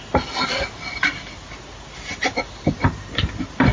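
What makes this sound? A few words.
hand on wood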